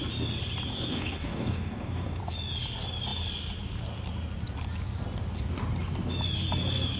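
Great Dane puppy chewing and tearing at a whole raw rabbit, heard as faint scattered crunching clicks over a steady low rumble. A high, buzzy call repeats three times in the background, each lasting about a second.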